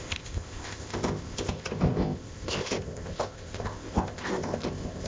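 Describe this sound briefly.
Plastic clicking, knocking and rubbing as an action figure is handled and fitted into a plastic chain-link cage accessory on a tabletop.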